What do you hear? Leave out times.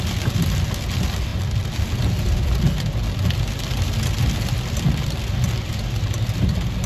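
Rain falling on a car's roof and windscreen, heard from inside the cabin while driving, over a steady low rumble of road and engine noise.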